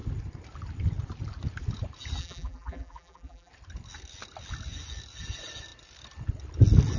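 Water lapping against the rocky lakeshore, with wind rumbling on the microphone; the rumble turns much louder near the end.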